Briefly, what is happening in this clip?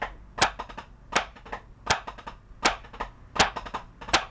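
Drumsticks striking a drum practice pad in the flam drag rudiment.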